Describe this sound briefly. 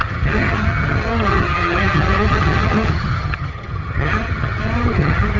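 Motocross bike engine racing at high revs, heard from on board, its pitch rising and falling over and over with throttle and gear changes. Low thuds are scattered through.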